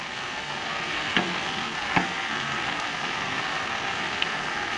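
Salmon fillets frying in oil in a stainless steel pan: a steady sizzling hiss, with two light taps of a metal palette knife against the pan about a second and a half and two seconds in.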